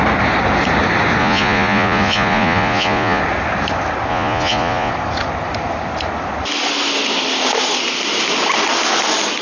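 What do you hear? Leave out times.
Scissors snipping through dried moss, a sharp click with each cut: spaced snips first.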